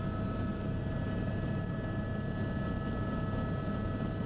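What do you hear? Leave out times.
Helicopter heard from inside the cabin in flight: a deep steady rumble with a steady multi-tone whine.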